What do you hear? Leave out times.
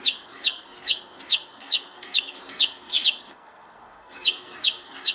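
Baby chick peeping.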